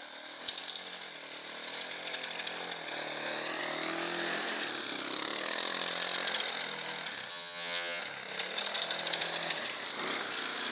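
Small single-cylinder engine of a Leshy 2x2M two-wheel-drive fat-tyre motorcycle revving as it rides through snow, its pitch rising and falling with the throttle, with a brief dip about three-quarters of the way through before it picks up again.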